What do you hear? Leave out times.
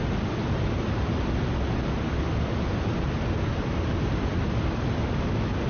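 Water spilling over a low concrete mill dam: a steady, unbroken rush of white water.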